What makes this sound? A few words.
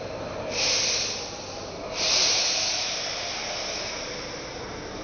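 metro train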